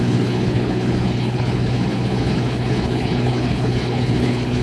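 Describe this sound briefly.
Helicopter engine and rotor drone: a steady hum whose pitch and tone change abruptly a few times.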